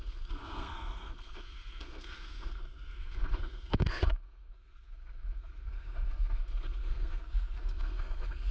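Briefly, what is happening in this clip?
Wind buffeting a camera microphone held at water level, with water sloshing and slapping against a stand-up paddleboard and several sharp splashes.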